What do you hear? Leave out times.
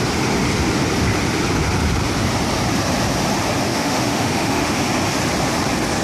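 Flash-flooded creek rushing, a loud steady wash of fast, turbulent floodwater.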